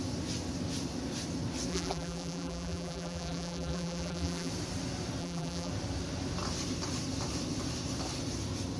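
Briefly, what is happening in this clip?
Steady rush of a high-flame gas wok burner with food sizzling in the wok.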